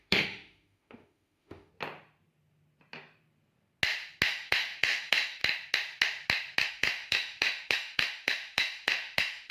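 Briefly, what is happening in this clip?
A hammer tapping around the rim of a ceiling fan motor's metal end cover to seat it on the body, each blow a sharp ringing metallic knock.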